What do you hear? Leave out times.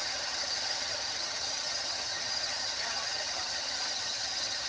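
Ffestiniog Railway Double Fairlie steam locomotive hissing steam in a steady, unbroken rush, with no exhaust beats.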